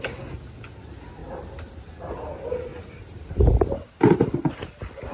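Lanzones fruit being picked by hand in a tree: leaves and branches rustling, with scattered small clicks and a few louder knocks about three and a half seconds in.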